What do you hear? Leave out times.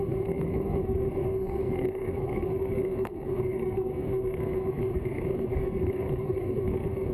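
Wind rush and tyre noise on a handlebar-mounted action camera riding in a bicycle race pack.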